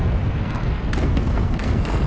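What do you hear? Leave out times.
Aerial fireworks going off in a dense, continuous barrage of booms and crackles.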